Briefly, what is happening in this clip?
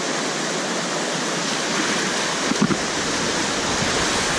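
Whitewater river rapids rushing steadily, heard close at water level from a kayak running them.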